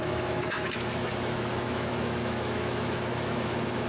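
Steel bolts with washers clicking against a wooden board as they are dropped into its holes: a few light, sharp clicks in the first second or so, then a steady background hum.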